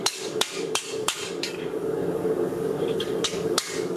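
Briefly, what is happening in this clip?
Hand hammer striking a red-hot 3/16" x 1" steel flat bar on an anvil.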